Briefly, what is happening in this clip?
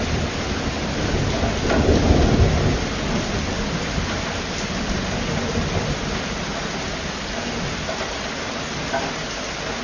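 Steady rain throughout.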